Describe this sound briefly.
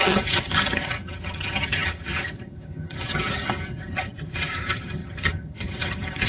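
Parchment-paper muffin liners crinkling and tearing as baked chocolate-chip buns are lifted from a metal tray and peeled, with the crisp crust crunching.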